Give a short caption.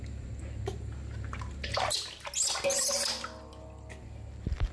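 Water splashing and sloshing in a stainless steel basin while a baby macaque is bathed.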